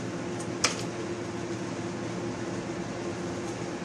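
Steady kitchen hum with a faint constant tone, like a fan running, and one light click about a second in.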